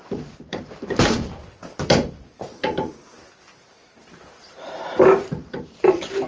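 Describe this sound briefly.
A hanging heavy punching bag being struck: a series of irregular thuds and slaps.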